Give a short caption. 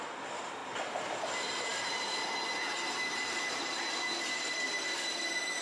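Low-floor streetcar running past close by.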